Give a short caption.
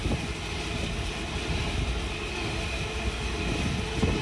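Diesel freight train passing close by.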